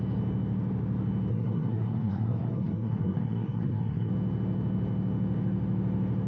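MAN Lions City A20 EEV city bus's diesel engine idling steadily while the bus stands at a stop.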